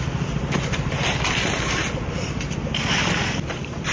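A steady low rumble under dry, intermittent rustling of corn husks being handled and stripped from ears of sweet corn, the rustles coming in short bursts several times.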